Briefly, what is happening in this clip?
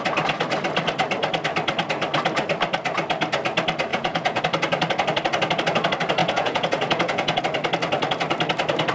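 Belt-driven threshing machinery running.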